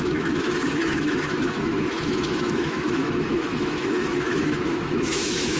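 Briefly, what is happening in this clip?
Toothbrush scrubbing teeth over a steady low hum.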